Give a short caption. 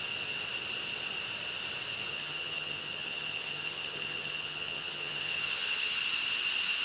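F-15C Eagle jet engines (Pratt & Whitney F100 turbofans) running with a loud, steady high whine.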